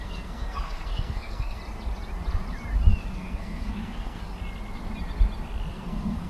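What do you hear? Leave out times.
Outdoor ambience.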